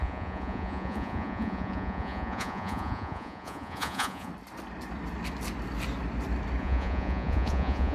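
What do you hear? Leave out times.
A large vehicle's engine running at idle.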